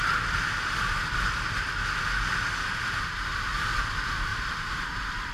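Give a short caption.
Motorcycle on the move.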